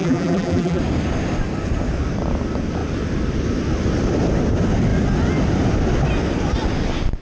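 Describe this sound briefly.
Surf breaking and washing up on a sandy beach, a steady rushing wash with wind buffeting the microphone.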